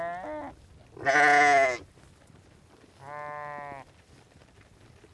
Kentmere, Cumbria, UK - Amy Black's Rough Fell sheep
This is a recording of Amy Black's Rough Fell sheep. These are just the yowes; the recording was made in Winter, when the tups (rams) are separated from the yowes, (ewes) to make sure that lambing doesn't go on late into the summer. These Rough Fell sheep are a prize-winning flock and so very friendly and used to having a lot of human handling. In the recording you can faintly hear Margaret Black talking to the sheep; she is Amy's mother. Margaret's mother before her (Clara Black) was also a shepherd. She is retired now, (as much as any Cumbrian farmer is ever "retired") but still a massive fan of the Rough Fell breed. We took hay up to these sheep on a quad bike, which is why they came up so close to us, and which is what you can hear them all munching.
10 January 2012